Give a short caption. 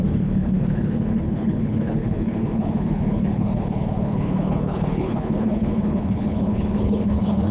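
Street ambience.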